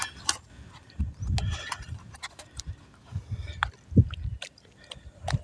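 Barefoot footsteps squelching through soft wet tidal mud, faint, a soft thump with small clicks roughly every half second. A brief rush of noise right at the start.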